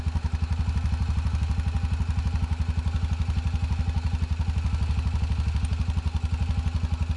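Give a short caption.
Engine idling steadily, a rapid, even low pulse that does not change.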